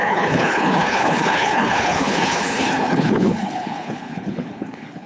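CrossCountry Voyager diesel multiple unit passing at high speed: a loud rush of engine and wheel-on-rail noise with a steady tone running through it, which drops off sharply about three and a half seconds in and then fades as the train recedes.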